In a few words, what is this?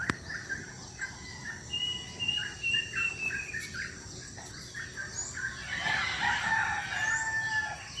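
cuckoo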